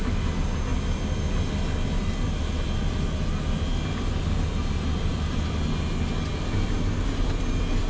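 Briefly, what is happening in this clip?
Nexat tracked implement carrier running while seeding: a steady low machine rumble.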